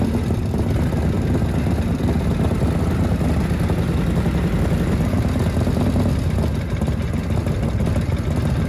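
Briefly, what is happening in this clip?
Vintage Harley-Davidson V-twin chopper engines idling loudly.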